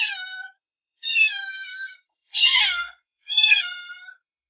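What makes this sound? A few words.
kitten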